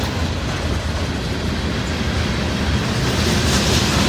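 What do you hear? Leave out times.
Freight cars of a mixed manifest train rolling past on jointed track, a steady rumble and rattle of steel wheels on rail.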